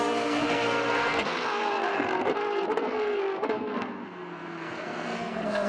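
GT race car engines as two cars run close together through a corner, their engine notes falling in pitch, with a few sharp cracks around two to three seconds in. A further car's engine builds up near the end.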